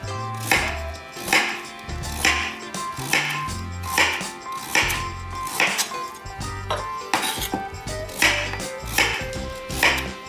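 Chef's knife slicing a carrot into rounds on a cutting board: a steady series of sharp chops, a little more than one a second, each as the blade goes through and hits the board.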